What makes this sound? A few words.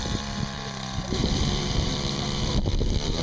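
model aircraft engine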